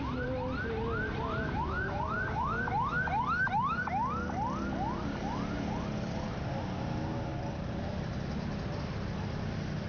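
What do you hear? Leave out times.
Motorcycle riding in road traffic: a steady engine and wind rumble, with engine pitch rising and falling now and then.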